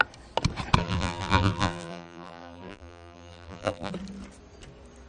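Wooden pestle pounding a wet spice paste in a wooden mortar: a quick run of sharp knocks for about two seconds. Then it turns quieter, with one more knock about four seconds in.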